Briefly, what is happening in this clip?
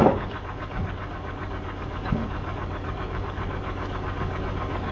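Diesel engine of a DAF recovery truck idling steadily, with a few sharp knocks of timber planks being set down on the tarmac.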